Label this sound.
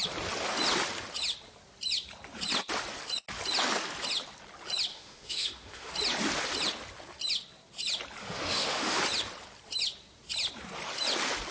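water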